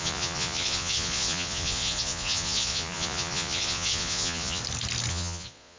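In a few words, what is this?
sizzling food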